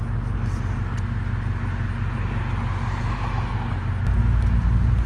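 Pickup truck driving: steady engine sound and road noise heard from inside the cab. About three and a half seconds in, the low engine sound grows louder.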